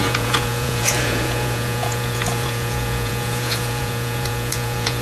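Steady low electrical hum, with a few faint light clicks of small plastic lens plugs being handled between the fingers.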